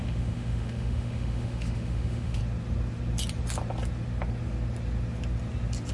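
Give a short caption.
A steady low hum with light, scattered clicks and taps of clear plastic tank parts being handled and pressed together.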